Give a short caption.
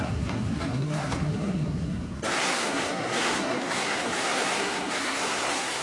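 Supercharged fuel funny car engine running.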